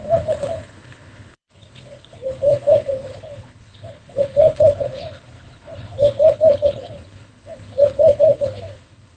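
A dove cooing: a low, pulsing coo phrase about a second long, repeated six times at roughly two-second intervals.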